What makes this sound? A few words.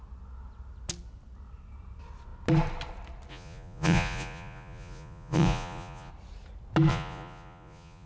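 axe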